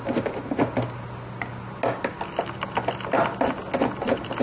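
Irregular clicks, taps and small knocks of hands handling and unfastening the front panel of a homemade nixie-tube boombox clock, the sharpest about two seconds in. A faint steady low hum runs underneath.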